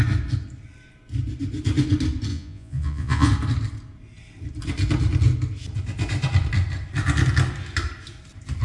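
Hands rubbing salt into fish on a wooden cutting board, coming through as a series of low, rubbing bursts, about seven of them, each a second or so long.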